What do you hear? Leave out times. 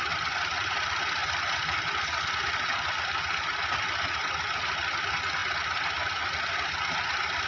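Diesel tractor engines of a Massey Ferguson 375 and a Ghazi tractor idling steadily.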